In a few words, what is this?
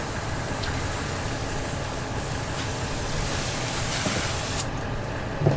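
hose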